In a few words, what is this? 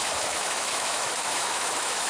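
stream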